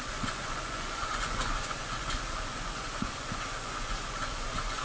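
Motorcycle ridden over a rough gravel road: steady engine noise with irregular clicks and knocks from the bumpy ride.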